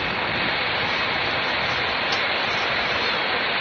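Steady, even rushing noise from the live race feed, typical of wind and engine noise picked up by the camera motorbike riding alongside a racing cyclist.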